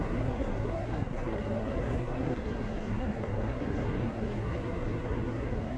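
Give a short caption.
Electric subway train pulling away and accelerating in a tunnel, heard from inside the front car.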